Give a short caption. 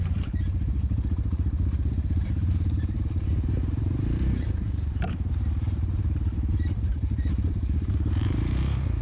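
Enduro motorcycle engine being ridden.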